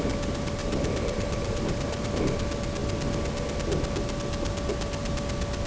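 Steady hiss with a thin constant whine and a fast, even ticking: the electrical self-noise of a cheap camera's built-in microphone, with only faint soft movement sounds under it.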